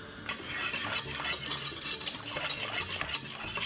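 Spoon stirring thick cornmeal porridge in a pot, with rapid scraping and clinking against the pot that starts about half a second in.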